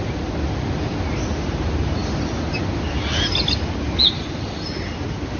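Birds chirping: a brief cluster of high calls about three seconds in, then one short, loud chirp just after, over a steady background rush.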